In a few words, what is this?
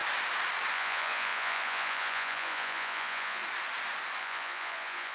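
applause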